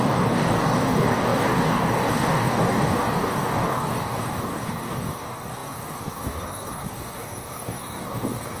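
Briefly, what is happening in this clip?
EMU3000 new Tze-Chiang express electric train running through an underground station at speed without stopping.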